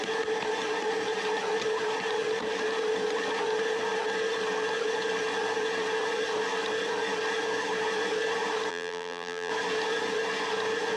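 Electric stand mixer running steadily with a constant motor hum, kneading bread dough.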